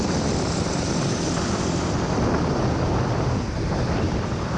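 Motorbike under way on an open road: a steady rush of wind over the microphone mixed with the engine's low running noise.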